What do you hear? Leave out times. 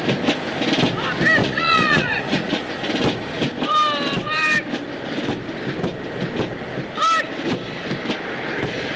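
Marching footsteps on pavement amid a steady murmur of a large outdoor crowd.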